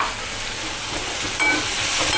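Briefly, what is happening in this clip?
Chopped onions sizzling in oil in a metal kadai, with a wooden spatula knocking and scraping against the pan a few times.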